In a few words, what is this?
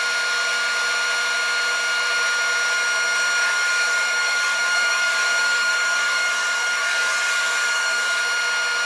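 band saw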